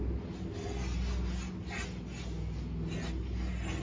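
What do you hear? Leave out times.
A steel shaft being pulled out lengthwise through a lathe apron: metal scraping and rubbing on metal.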